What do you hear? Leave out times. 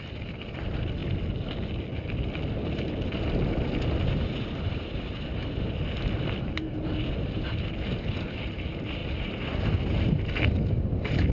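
Rumble of a 2003 Intense Tracer mountain bike's tyres rolling over a dirt trail, mixed with wind buffeting a helmet-mounted camera's microphone, rising and falling as the bike moves.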